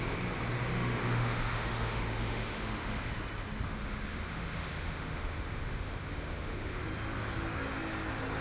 Linsen S. Rd., Taipei City - walking on the Road
walking on the Road
Binaural recordings